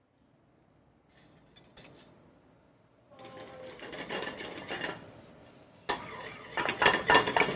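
A spoon stirring and scraping cauliflower around a stainless steel sauté pan, starting after a quiet opening and loudest in the last two seconds or so.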